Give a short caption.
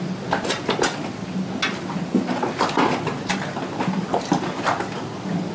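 A horse moving in a stall: scattered light clicks and knocks at irregular intervals.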